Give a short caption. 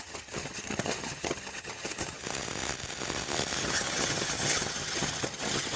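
Flux-cored wire-feed welding arc (0.045 flux-core wire) crackling steadily while the final cap bead is run.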